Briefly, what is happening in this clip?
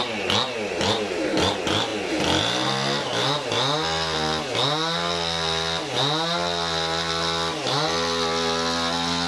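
Petrol chainsaw running and cutting into a large teak log, its engine speed rising and falling over and over as the throttle is worked and the chain bites.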